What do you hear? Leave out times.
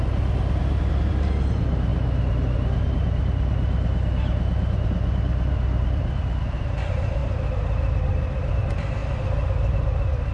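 Harley-Davidson Fat Bob's V-twin engine and exhaust running steadily under way.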